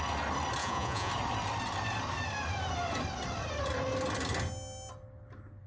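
AC electric motor fed by a variable frequency drive, running a roller-chain and sprocket drive to a railway truck's axles: chains clattering under a whine that falls in pitch as the motor winds down. It stops about four and a half seconds in, leaving a faint steady hum.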